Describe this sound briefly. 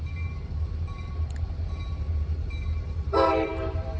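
CSX diesel freight locomotives approaching a grade crossing, their engines rumbling louder as they draw near and pass close.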